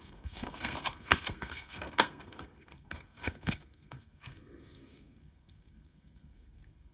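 A deck of oracle cards being shuffled by hand: a run of quick card snaps and clicks for the first four seconds or so, then only faint handling.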